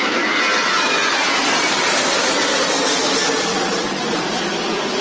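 Jet engines of a Boeing 737 airliner climbing out after takeoff and passing overhead: a loud, steady rushing noise that slowly fades as the aircraft moves away.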